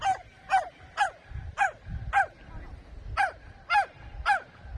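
Dog barking repeatedly in short sharp barks, about two a second, nine in all with a brief pause in the middle.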